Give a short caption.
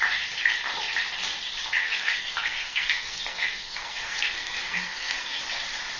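Stir-frying in a large iron wok over a wood fire: hot oil sizzling, with the clicks and scrapes of a metal spatula.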